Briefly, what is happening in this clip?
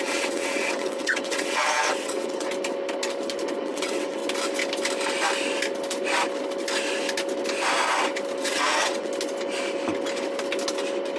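Heavy metal table being dragged and shoved across a laminate floor.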